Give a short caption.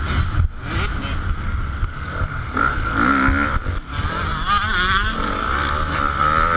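KTM motocross bike engine revving hard under racing load.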